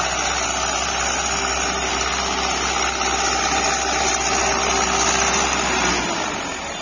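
Farmtrac 6055 tractor's diesel engine running steadily while it drags a tillage implement through dry stubble; its note drops about six seconds in.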